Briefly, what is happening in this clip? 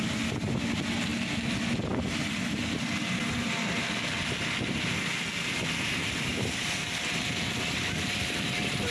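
A vehicle engine running steadily in street traffic, with the hiss of rain over it.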